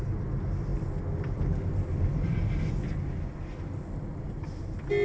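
Low, steady road and engine rumble heard from inside a moving car. A steady pitched tone starts abruptly near the end.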